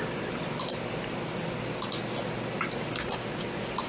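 A handful of faint, irregular keystrokes on a computer keyboard as a password is typed in, over near silence.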